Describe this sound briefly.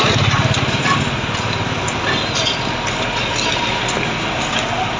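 Heavy truck engines running steadily, from a tow truck and the damaged lorry hooked to it, with scattered sharp clanks and knocks.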